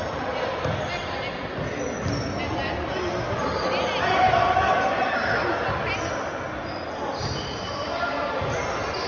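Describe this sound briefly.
Basketball game play in an echoing gym: a ball bouncing on the hardwood floor, sneakers squeaking several times, and players and spectators calling out indistinctly.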